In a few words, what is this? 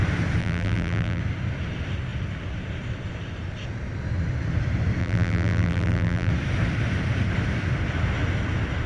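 motorcycle wind noise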